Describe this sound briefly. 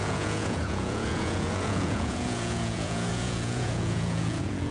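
Four-wheel-drive ATV engines revving hard, the pitch rising and falling again and again as the quads churn through mud and sand.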